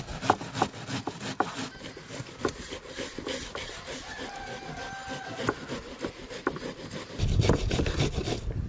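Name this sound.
food preparation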